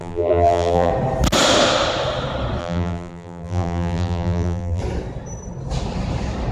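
A single sharp crack about one and a half seconds in, a bat striking a pitched ball in a batting cage, with a bright ringing wash that fades over a second or two. A steady low machinery hum runs underneath.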